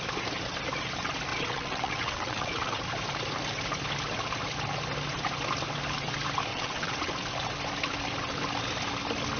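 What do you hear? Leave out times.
Steady rushing background noise, like flowing water, with a faint low hum that swells and fades a few times.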